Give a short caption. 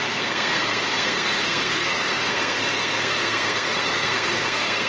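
Boeing 767-300ER's twin General Electric CF6-80C2 turbofans running at low taxi power as the airliner taxis close by.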